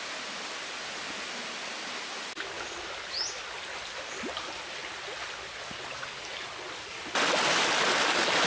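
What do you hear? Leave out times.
Rocky stream running.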